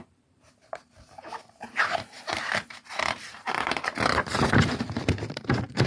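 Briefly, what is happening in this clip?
Pages of a large illustrated book being turned by hand. A few light ticks come first.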